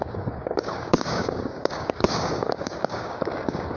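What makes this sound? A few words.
fireworks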